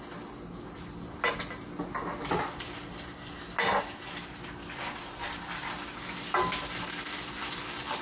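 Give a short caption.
Breaded pork cutlet sizzling in a nonstick frying pan, with metal tongs and kitchen scissors clicking and scraping against the pan as it is cut into pieces.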